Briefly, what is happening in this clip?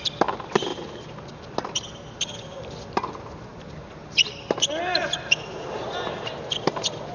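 Tennis rally on a hard court.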